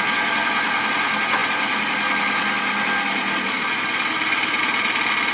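Engine idling steadily, an even, unchanging running sound.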